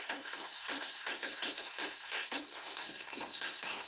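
Food frying in hot oil in an aluminium pressure cooker, a steady sizzle with many quick scrapes and clicks of a utensil stirring it against the pan.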